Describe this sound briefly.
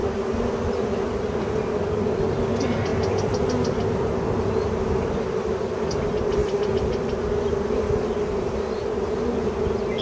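Honeybee colony buzzing in a steady, even hum, with a few brief faint clicks scattered through it.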